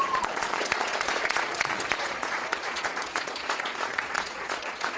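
Audience applauding, dense steady clapping.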